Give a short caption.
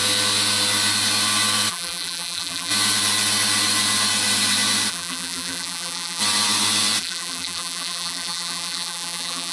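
CNC coordinate drilling machine's spindle motor running steadily while drilling into a concrete cladding panel, a constant machine whine.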